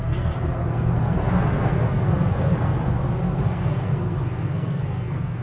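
Low motor-vehicle engine hum that swells louder for a couple of seconds and then eases off, as a vehicle passing by.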